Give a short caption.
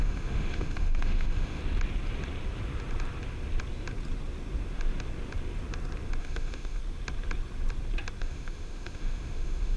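A mountain bike riding a dirt singletrack: wind rumbling on the helmet-camera microphone over the crunch and patter of tyres on dirt and gravel, with scattered rattles and clicks from the bike.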